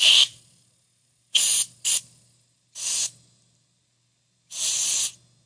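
Aerosol can of carb cleaner sprayed in six short hissing bursts, each under a second, into a corroded pressure washer pressure-regulator plunger bore to clean out rust and corrosion.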